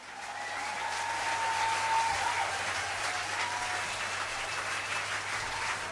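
Audience applauding, rising quickly at the start and then steady.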